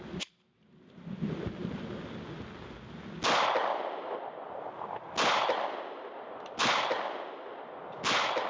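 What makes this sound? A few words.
pistol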